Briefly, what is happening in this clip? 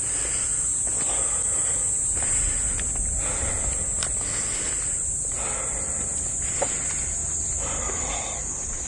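Footsteps walking at a steady pace on an asphalt path, over a steady high-pitched insect drone.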